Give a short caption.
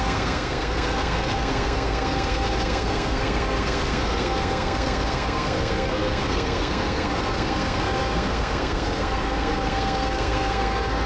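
Ferry Etretat's engines and machinery running as the ship arrives in port: a steady low rumble with a few faint humming tones above it.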